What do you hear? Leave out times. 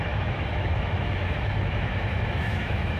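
Steady interior running noise of an Intercity Direct passenger coach travelling at speed: a deep, even rumble of wheels on rail, with a faint steady high whine.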